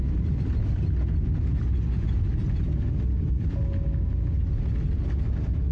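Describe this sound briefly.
Airliner cabin noise during landing rollout.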